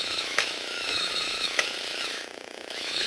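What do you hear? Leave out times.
Small electric motor in a Tamiya four-speed crank gearbox whirring with a warbling whine, and the Lego gears and legs ticking and clicking as the eight-legged walker turns in place.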